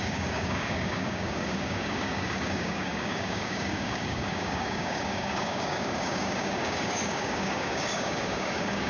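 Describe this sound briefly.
Freight train's boxcars and tank cars rolling past close by: a loud, steady noise of steel wheels running on the rails, with a few sharp clicks along the way.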